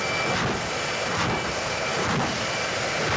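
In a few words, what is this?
jet engine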